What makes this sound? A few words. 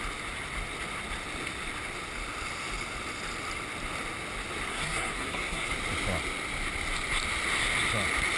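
sea waves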